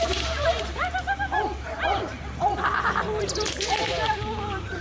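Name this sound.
whip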